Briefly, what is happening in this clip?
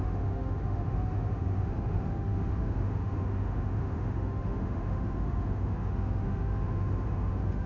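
Car driving at a steady speed: an even, unbroken low drone of engine and road noise.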